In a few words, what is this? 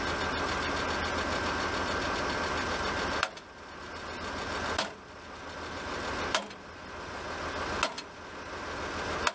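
sledgehammer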